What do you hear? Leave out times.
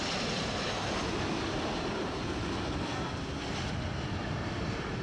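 Jet engine roar of an American Airlines Airbus A330-323, its Pratt & Whitney PW4000 turbofans, landing and touching down on the runway, with a faint high whine that drifts slightly lower.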